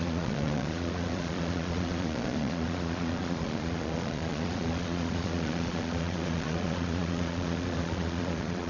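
Steady rush of water churned by a riverboat's stern paddlewheel under way, with a low, even engine hum underneath.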